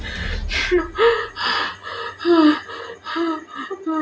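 A woman sobbing: a run of short cries, about two a second, over a low rumble that fades out about halfway through.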